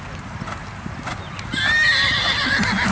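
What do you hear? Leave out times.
Soft hoofbeats of a horse moving over a sand arena.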